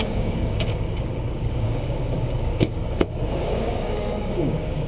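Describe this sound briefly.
Lotus Exige Cup 260's supercharged 1.8-litre four-cylinder engine running steadily at low revs, heard from inside the cabin. There are a few sharp clicks.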